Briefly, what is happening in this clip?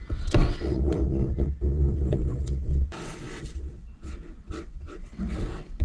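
Vinyl decal and painter's tape being rubbed down by hand onto a painted motorcycle side panel to press out bubbles: scratchy rubbing and light ticks.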